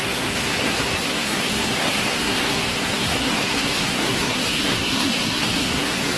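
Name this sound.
waterfall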